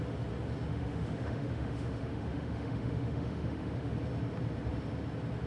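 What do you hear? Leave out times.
Electric heat gun running steadily, its fan blowing hot air to shrink heat-shrink tubing over a soldered wire joint.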